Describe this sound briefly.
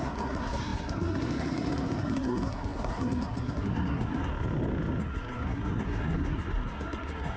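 Many enduro dirt bikes running and revving together.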